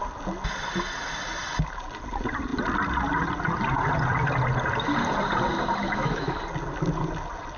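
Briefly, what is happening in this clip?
A scuba diver breathing through a regulator, recorded underwater.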